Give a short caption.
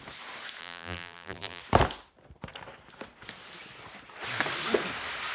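Cardboard packaging being handled on a tabletop: a large box flipped over and its cardboard inner tray slid out of the sleeve, with rubbing and scraping of cardboard and several knocks.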